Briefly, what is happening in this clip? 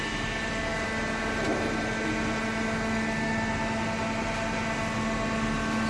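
Waste-paper baler machine running.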